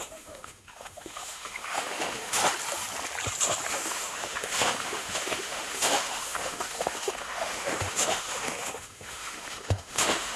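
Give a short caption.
Shallow paddy-field water splashing and sloshing as a bamboo polo fish trap is carried through it and pushed down into it, with many short sharp splashes.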